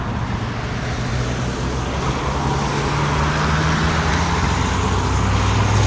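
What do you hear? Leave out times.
Airbus A320neo jet engines running up to takeoff thrust as the airliner rolls along the runway: a whine that slides slowly down in pitch as the aircraft passes.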